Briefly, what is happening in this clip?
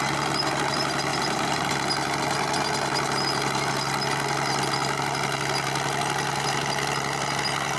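Fowler Challenger 22 crawler tractor's engine running steadily as the machine tracks across stubble, pulling a disc harrow.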